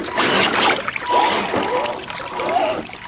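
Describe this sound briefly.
Axial SCX10 II RC crawler's electric motor and drivetrain whining, the pitch rising and falling with the throttle as it climbs rocks in a stream, with water splashing and trickling and scattered knocks.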